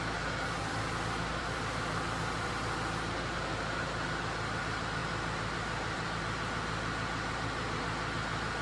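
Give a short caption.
Kubota M5-111D tractor's four-cylinder turbo diesel engine running steadily, with a steady whine over the low engine note.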